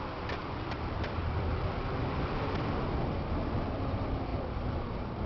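Chicken bus running through town streets, heard from on board: loud steady engine and road noise with a low rumble. A few sharp rattles or knocks come between about half a second and one and a half seconds in.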